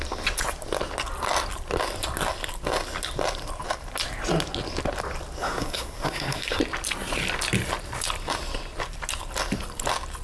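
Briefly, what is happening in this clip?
Close-miked eating by hand: a person biting into a curried chicken leg and chewing mouthfuls of curry and rice. It is a continuous run of wet chewing and smacking with irregular sharp clicks.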